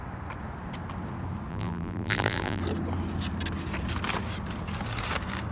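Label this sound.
crunching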